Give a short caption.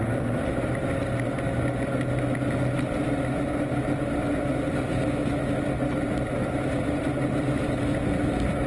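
Formula 1 tunnel-hull race boat's outboard engine running hard at racing speed, heard on board.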